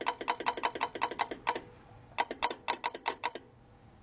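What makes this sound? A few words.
compressor clutch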